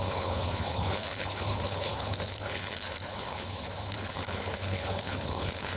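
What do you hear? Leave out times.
Backpack brush cutters running steadily at high speed, their nylon trimmer lines cutting short grass. The engine note wavers slightly in pitch over a continuous cutting hiss.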